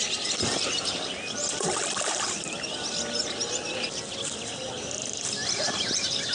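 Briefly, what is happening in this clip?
Balls of porridge groundbait thrown into the river, plopping into the water.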